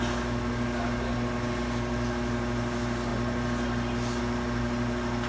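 Steady electric machine hum, holding two even tones over a low rumble, with a few faint clicks.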